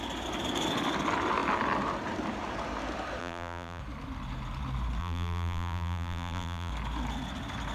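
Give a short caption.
A small live-steam garden locomotive, an Accucraft Ruby, and its freight cars running past on the track.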